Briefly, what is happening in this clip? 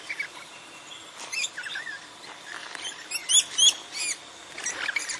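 A flock of wild parrots, rosellas among them, giving scattered short, high chirps.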